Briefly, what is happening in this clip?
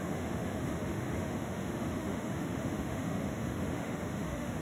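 Swollen, flooded river pouring over a weir.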